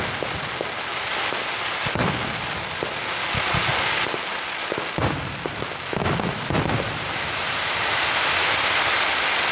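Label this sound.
fireworks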